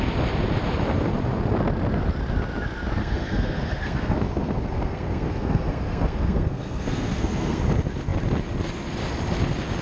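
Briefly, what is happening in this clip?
Rental go-kart's small petrol engine running hard, heard from on board the kart over a dense rushing noise, its note falling as it slows for a corner and rising again as it accelerates.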